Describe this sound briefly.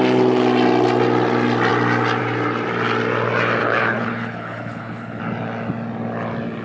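Another propeller-driven light airplane's engine running close by, its pitch sliding steadily downward as it goes past.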